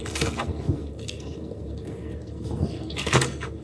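A fork clicking and scraping in a black plastic food tray, with a few sharp clicks over a low steady room hum; the clearest click comes a little after three seconds in.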